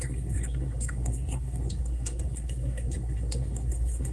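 A cat chewing dry cat food: quick irregular crunches and clicks over a steady low hum.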